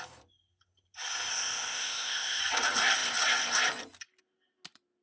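Cordless drill with a 17/64 bit drilling out pilot holes in a Jeep JK's steel tailgate to rivnut size. It stops half a second in, then starts again about a second in, runs for about three seconds, louder towards the end, and stops; a couple of faint clicks follow.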